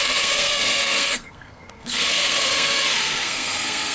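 Brushless motors of an iFlight Nazgul 5-inch FPV quadcopter spinning at low throttle with a steady whine. The whine cuts out for about half a second, comes back, and eases slightly lower and quieter near the end.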